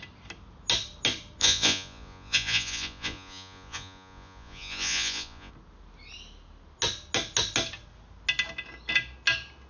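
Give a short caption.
Click-type torque wrench ratcheting and clicking in short irregular runs as bolts on a belt grinder are tightened, with light metal clinks of tools.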